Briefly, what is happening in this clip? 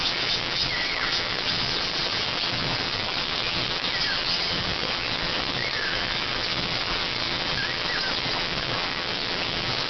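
Rural outdoor ambience.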